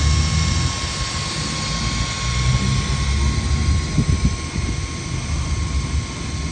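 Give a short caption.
Electric radio-controlled rock crawler on an Axial SCX10 chassis, driving over rocks and concrete rubble: a steady thin whine over a low rumble.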